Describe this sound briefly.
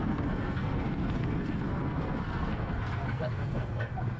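Rocky Mountain Construction wooden roller coaster train running along its track at speed: a loud, steady rumble with wind on the microphone.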